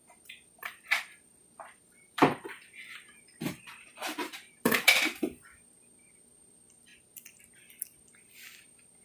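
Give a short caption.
Java macaques moving over a tabletop and a plastic toy sink of bubbly water: scattered faint taps, knocks and small splashes.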